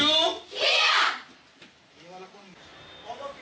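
A group of women shouting together twice, about half a second apart, in self-defence drill shouts (kiai) timed with their strikes. Faint chatter of many voices follows from about halfway through.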